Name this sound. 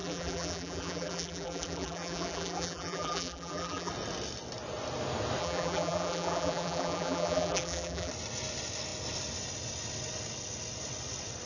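welding arc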